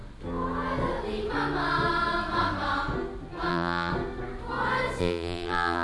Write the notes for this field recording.
Students Choir, Vocal exercises